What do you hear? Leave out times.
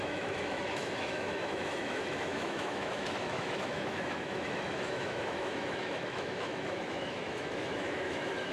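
Empty open-hopper coal cars of a freight train rolling past at steady speed, a loud continuous rumble of steel wheels on the rails with faint steady high tones running through it.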